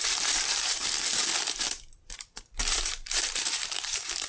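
Black tissue paper crinkling as it is handled and unwrapped, in two spells with a short pause about two seconds in.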